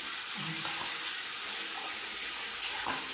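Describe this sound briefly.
Water running steadily, with a few soft knocks and splashes.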